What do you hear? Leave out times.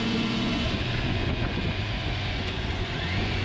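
MV Agusta Turismo Veloce Lusso's three-cylinder engine under hard riding, its note climbing, dropping back and climbing again as it pulls through the revs.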